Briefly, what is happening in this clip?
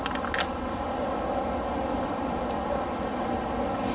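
Scattered light clicks and knocks as a metal Barkbusters handguard clamp and bar are handled and fitted onto a motorcycle handlebar, with a steady background hum throughout.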